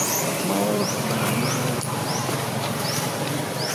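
A repeated high chirping call: short notes each rising in pitch, about two to three a second, over a steady outdoor background.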